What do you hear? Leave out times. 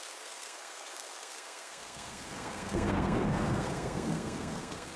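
Steady rain falling.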